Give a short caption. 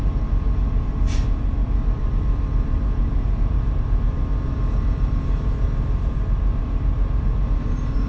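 A 1998 New Flyer C40LF bus's natural-gas engine idling steadily, heard from inside the bus.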